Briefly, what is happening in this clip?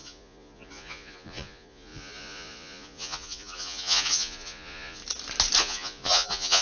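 Foil trading-card pack, a 2020 Leaf Draft football pack, torn open by hand.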